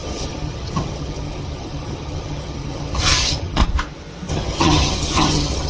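Stuffed paratha frying on a hot iron tawa with a faint sizzle. A short hiss and a sharp knock of a utensil on the tawa come about three and a half seconds in as it is turned, then louder sizzling with small crackles near the end as ghee goes onto the hot paratha.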